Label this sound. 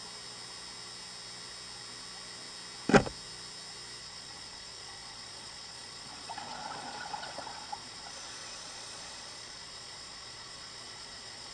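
scuba bubbles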